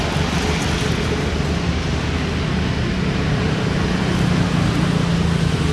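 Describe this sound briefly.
Engines running with a steady low hum that slowly grows louder.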